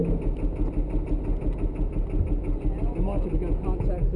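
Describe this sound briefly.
Truck engine idling steadily.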